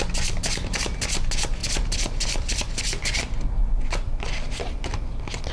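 A deck of oracle cards being shuffled by hand: a quick, dense patter of cards that thins to a few scattered clicks about three and a half seconds in, as a card is drawn.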